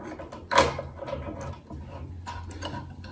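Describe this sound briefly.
Screwdriver turning a large slotted screw into the mortiser's handle housing to tighten it: a run of small irregular clicks and scrapes as the blade works in the slot.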